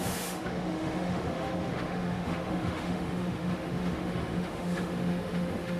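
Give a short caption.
Long freight train of covered hopper wagons rolling past, a steady rumble of wheels on the rails with a low hum.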